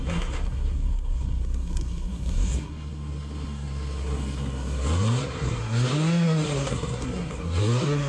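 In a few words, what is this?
car engine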